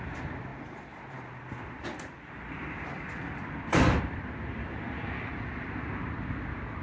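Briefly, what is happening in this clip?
Scattered light clicks and knocks.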